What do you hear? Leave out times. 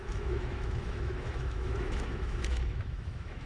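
Wind rumbling steadily on the microphone of a bicycle-mounted camera while riding at about 30 km/h.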